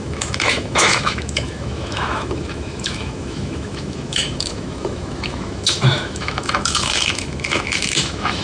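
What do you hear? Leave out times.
Close-miked eating of snow crab legs.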